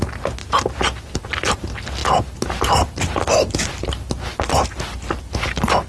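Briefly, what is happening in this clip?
Close-miked ASMR eating sounds.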